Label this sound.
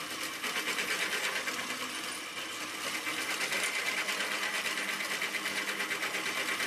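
drill press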